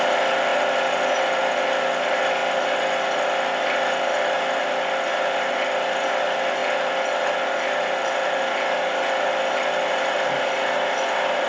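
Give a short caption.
CNC milling machine taking a cut in a metal block with a 25 mm indexable end mill fitted with APMT 1003 carbide inserts, at about 1600 RPM and 1 mm deep. The spindle and cutter make a steady, even whine.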